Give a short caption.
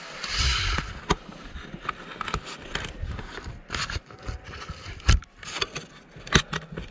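Climber's hands and feet scraping and knocking on rough rock while moving up a slab.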